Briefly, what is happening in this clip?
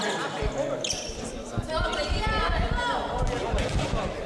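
Volleyball play in a school gym: players' and spectators' voices echoing in the hall, with ball strikes and thuds of players on the wooden court.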